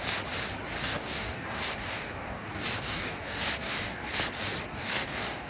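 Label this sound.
river water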